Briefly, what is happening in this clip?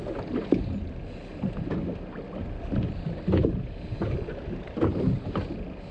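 Water slapping against a small fishing boat's hull as it rocks on a choppy sea, with wind on the microphone and irregular low knocks and thumps.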